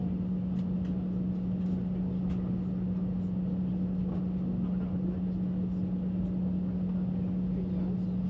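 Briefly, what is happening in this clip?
Steady drone inside an Airbus A320 passenger cabin: a constant low hum over an even rush of air, with no engine spooling up.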